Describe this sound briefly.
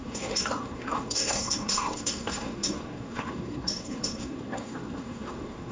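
Small dog eating dry kibble from a hand: clusters of short, crisp crunches and clicks, coming in several bursts with pauses between them.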